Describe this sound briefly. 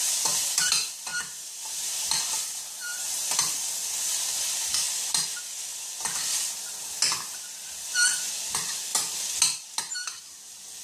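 Chopped onion, garlic, carrot and red pepper sizzling in oil in a stainless steel saucepan while being stirred, the utensil scraping and tapping against the pan at irregular moments throughout.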